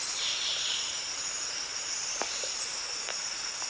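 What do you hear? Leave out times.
Steady shrill chorus of insects.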